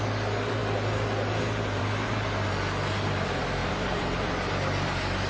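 A steady low mechanical hum with an even rushing noise over it, holding unchanged throughout.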